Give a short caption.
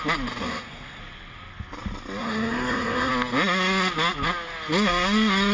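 Honda CR 125 two-stroke motocross engine, with a '91 Mugen cylinder and an FMF Fatty exhaust, heard from the rider's helmet under hard riding: the revs climb and fall again and again as the throttle is opened and shut. The rider says its carburetion is not yet set right.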